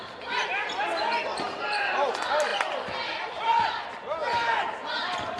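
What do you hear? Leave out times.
A basketball bouncing on a hardwood gym floor during play, with many sharp ball impacts, over a steady echoing babble of crowd and player voices in a large gymnasium.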